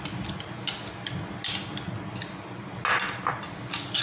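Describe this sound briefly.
Irregular light clicks and clinks of a spoon against ceramic plates and bowls during eating.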